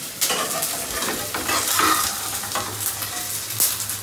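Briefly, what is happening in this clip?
Food sizzling and frying in a pan over a gas flame, with stirring and a few sharp clicks against the pan.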